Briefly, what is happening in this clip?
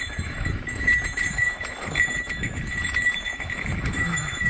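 Mountain bike rolling over a rocky dirt trail: tyre rumble with irregular knocks and rattles as the bike bounces over rocks and ruts. A steady high ringing, like a small bell, runs over it throughout.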